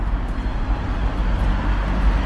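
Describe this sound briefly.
Street ambience of road traffic: a steady hum of cars on a nearby road with a low rumble.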